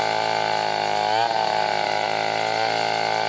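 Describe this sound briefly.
Stihl two-stroke chainsaw running at high revs as it cuts into a large bayur log.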